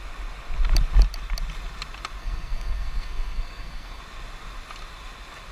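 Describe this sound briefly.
Whitewater river rushing over rocks in a shallow rapid, heard from a raft, with a low rumble buffeting the microphone.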